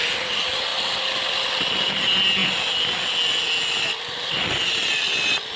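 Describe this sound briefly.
Light ticks and scrapes of a scriber marking a steel strip.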